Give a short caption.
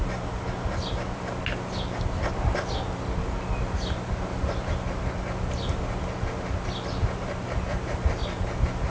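Pastel pencil scratching on paper in short, irregular strokes as the tip is worked over a drawing.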